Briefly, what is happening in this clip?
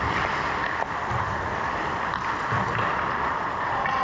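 Indoor ice hockey rink during play: a steady hiss of arena noise with faint scattered clicks and knocks from skates and sticks on the ice, echoing in the rink.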